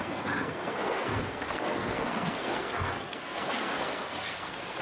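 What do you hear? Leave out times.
Lake water splashing and lapping in waves.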